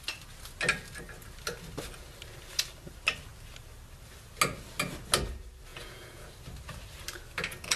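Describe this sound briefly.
Screwdriver prying a rear disc brake caliper loose.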